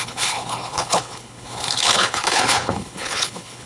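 A page of a hardcover picture book being turned by hand: a faint rustle and swish of the paper, with a few light clicks.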